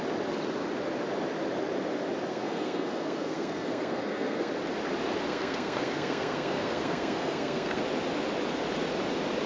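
River water rushing steadily over rocks, an even unbroken noise of flowing water.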